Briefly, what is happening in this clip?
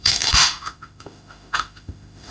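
Ring-pull tab of an aluminium drink can being opened.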